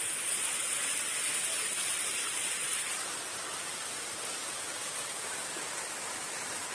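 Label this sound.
floodwater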